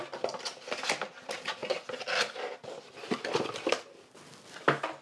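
Cardboard packaging being handled and moved across a wooden desk: an irregular run of rustling, scraping and light knocks, with a sharper knock about four and a half seconds in.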